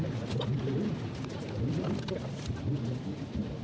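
A pigeon cooing over a low murmur of people's voices.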